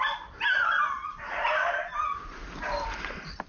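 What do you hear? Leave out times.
Rabbit dogs barking on a rabbit's trail.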